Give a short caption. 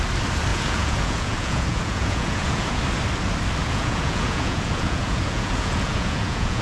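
The Dobra river in flood, its fast, swollen brown water rushing and churning past in a loud, steady noise.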